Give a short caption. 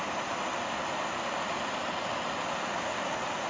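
Handheld propane torch burning with a steady roar while heating a small steel carving burr red-hot.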